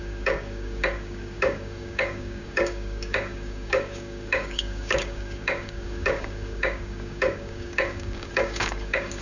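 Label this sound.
clock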